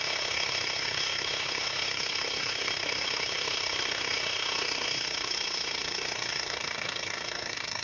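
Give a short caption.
Pneumatic straight die grinder working on a truck hub's axle flange stud.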